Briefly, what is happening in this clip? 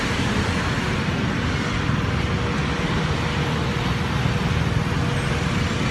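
Street traffic noise: a steady rumble of passing road vehicles.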